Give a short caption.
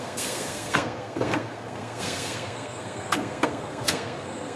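Meat-cutting machinery on a processing line.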